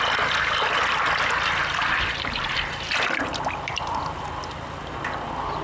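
Freshly pressed grape juice pouring from a hose into a metal tub, a splashing trickle that slowly fades, with one sharper splash about three seconds in.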